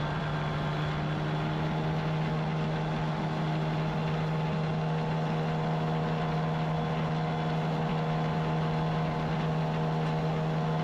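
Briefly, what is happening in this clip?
1999 Mercury 25 hp two-stroke, two-cylinder outboard running at high speed, with water rushing past the hull.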